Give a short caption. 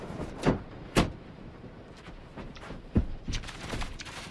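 Handling noise from a camera being moved about: rubbing and scraping with several sharp knocks.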